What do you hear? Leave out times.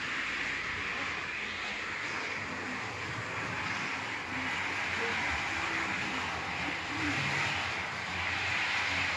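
H0-scale model train running along the layout track: a steady whir of the small electric motor and the wheels on the rails, rising and falling slightly in loudness.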